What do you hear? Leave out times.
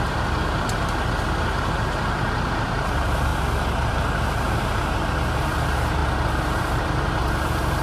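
Compact excavator's diesel engine running steadily, a low rumbling drone.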